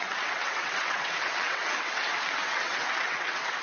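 Audience applauding a shot: dense, steady clapping from a large crowd.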